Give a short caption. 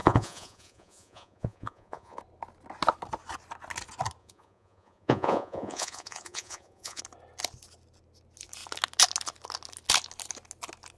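A Topps Tier One foil trading-card pack being crinkled and torn open by hand, along with the handling of its small cardboard box. It comes as several bursts of crackling rustle with short pauses between them.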